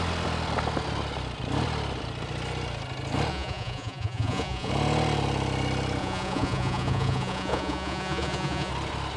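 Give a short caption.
BSA A65 650 cc parallel-twin motorcycle engine, freshly rebuilt. It runs with the revs rising and falling as the bike rides slowly and pulls up.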